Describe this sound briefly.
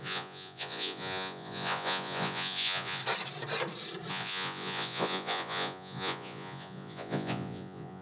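Pencil sketching on paper.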